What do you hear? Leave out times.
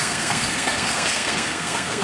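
A passenger train running along the track, heard from inside the coach by the window: a steady rush and rumble of wheels on rails and wind.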